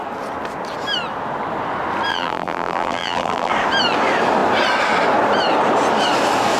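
Seagulls calling again and again, short falling cries about two a second, over a steady rushing background noise that grows louder.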